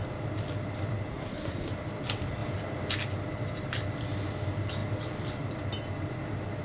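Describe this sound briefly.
A metal spoon scooping the flesh out of a halved orange: wet squishing of the juicy pulp, with scattered short clicks of the spoon against the peel and bowl.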